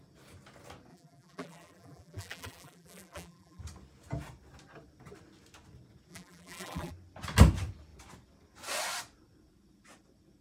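Scattered light knocks and clicks in a small room, with one loud thump about three-quarters of the way through and a short hiss about a second later.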